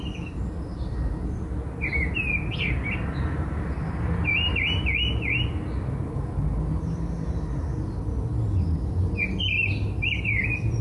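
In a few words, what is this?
bird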